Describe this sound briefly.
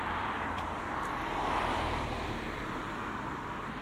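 Road traffic on a village street.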